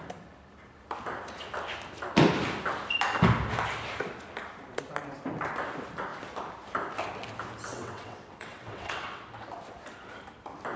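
Table tennis ball clicking back and forth off paddles and table during a doubles rally, with two louder thumps about two and a half and three and a half seconds in.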